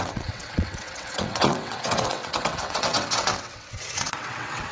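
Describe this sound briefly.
Glass marbles rolling down a long clear plastic pipe: a continuous rumbling clatter.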